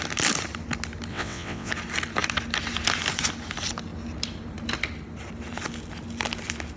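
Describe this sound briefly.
Crinkling and tearing of a plastic single-serve drip coffee packet, and the rustle of its paper filter bag being unfolded and hooked over a ceramic mug. The crackles come in irregular bursts.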